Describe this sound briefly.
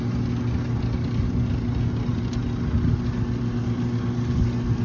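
Motorized rotisserie's drive motor running with a steady, even hum as it turns the spits, over a low rumble.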